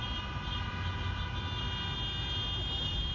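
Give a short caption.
Several car horns sounding at once in long held blasts over road traffic.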